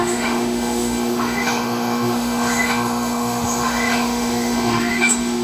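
Forage chopper running with a steady hum while cassava is fed into it. Brief higher-pitched chirps recur about once a second over the hum.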